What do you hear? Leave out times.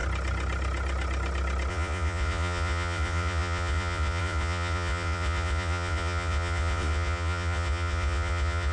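Chrysler 420A 2.0-litre four-cylinder engine running steadily with a knocking noise, which the owner suspects may be a failing rod bearing.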